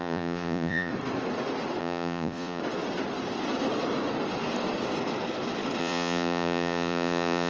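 Freight train of covered steel-coil wagons rolling past: a steady rumble and rattle of wagon wheels on the rails, with a short high squeal about a second in.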